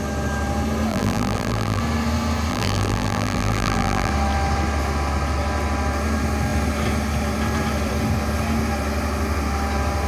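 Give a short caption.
Hitachi UH07 long-arm hydraulic excavator's diesel engine running steadily under load while it digs and swings soil.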